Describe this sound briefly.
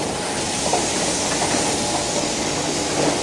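Machinery of a plastic film washing and recycling line running: a steady mix of mechanical noise with a couple of faint steady hums.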